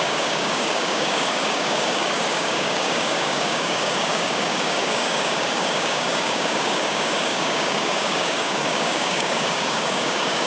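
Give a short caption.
A rocky stream running over small cascades and between boulders: steady, unbroken rushing water.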